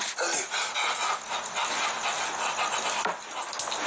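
A man laughing hard without words, in breathless, panting bursts, with a couple of sharp knocks.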